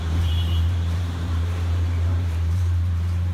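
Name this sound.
mechanical hum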